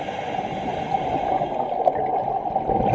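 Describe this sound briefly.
Scuba diver's breathing heard underwater.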